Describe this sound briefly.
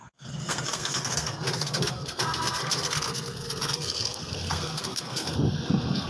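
Pigeons cooing inside a wire-mesh coop, with scuffling and clicking as someone reaches in among the birds.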